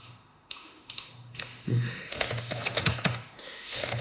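Typing on a computer keyboard: a few separate keystrokes at first, then a quick run of keystrokes from about halfway through as a command is typed into a terminal.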